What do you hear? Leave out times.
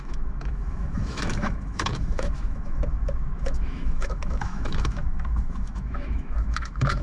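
Wiring-harness plugs and cables being handled and pushed into the back of an aftermarket car radio: small plastic clicks, rattling and wire rustle throughout.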